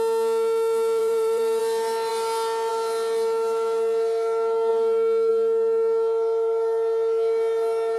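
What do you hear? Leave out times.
ACA P-15 rotating outdoor warning siren sounding a steady tone, the tornado drill alert signal.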